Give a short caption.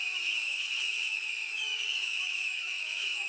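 A firework tower firing a dense stream of rockets: a continuous shrill whistling hiss made of many short overlapping whistles.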